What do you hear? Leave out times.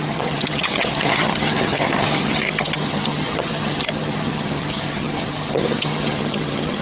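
Persian mother cat licking her newborn kitten clean.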